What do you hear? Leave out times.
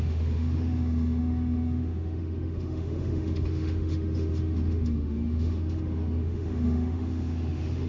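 Doosan excavator's diesel engine running steadily under working load, heard from inside the cab, as the arm and bucket dig into rocky soil. The engine note dips briefly a few times, and a few faint knocks come from stones in the bucket.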